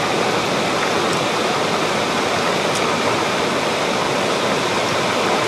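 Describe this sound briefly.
Steady rush of flowing stream water.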